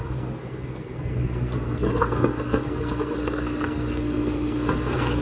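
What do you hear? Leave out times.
Kobelco crawler excavator's diesel engine running steadily.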